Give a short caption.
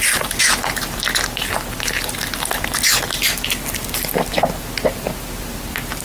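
A poodle biting and crunching a piece of apple.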